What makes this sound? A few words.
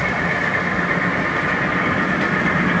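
hum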